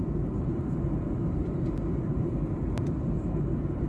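Steady low roar of engine and airflow noise inside the cabin of a Boeing 737-800 in flight on its descent. A faint click about three seconds in.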